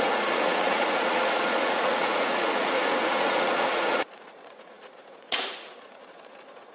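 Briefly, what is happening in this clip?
Homemade propane burner, a brass orifice pipe inside a stainless-steel tube, running with a steady, loud rushing hiss of gas and flame.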